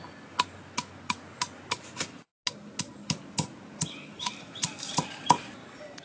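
Cylindrical hand stone pounding garlic cloves on a flat stone grinding slab: a run of sharp knocks, about three a second, as the cloves are crushed. The knocks cut out briefly about two and a half seconds in, and a last one comes near the end.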